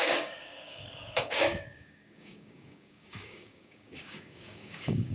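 Two sharp mechanical clacks about a second and a half apart, then only faint scattered small noises.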